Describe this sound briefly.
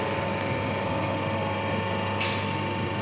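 A 0.5 HP three-phase induction motor, a Siemens 1LA7073-4AB10, running steadily with a hum and a thin whine. There are a few light clicks.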